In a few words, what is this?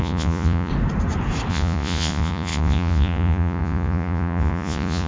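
repair tube applicator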